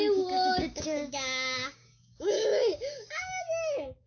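A young boy singing in a high voice, with long held notes that glide up and down, broken by a short burst of laughter or squealing about two and a half seconds in.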